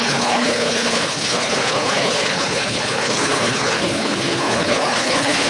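Several full-size trucks' engines running hard in a dirt-track race, rising and falling in pitch as the drivers accelerate and back off through the turns.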